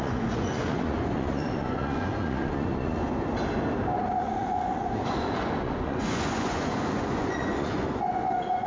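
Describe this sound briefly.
Vintage subway train rumbling into an underground station, its approach sounding as a loud, steady rumble of wheels on track.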